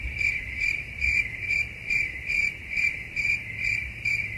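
Crickets chirping in a steady, even rhythm, a little over two chirps a second, with a faint low hum underneath.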